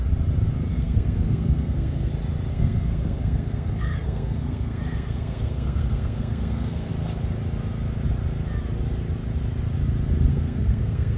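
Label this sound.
sheep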